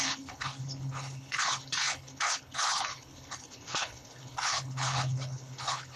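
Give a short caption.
Breadcrumbs on a paper plate crackling and rustling as a hand presses wet, egg-coated pieces of cow brain into them.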